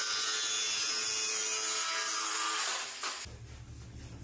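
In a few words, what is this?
angle grinder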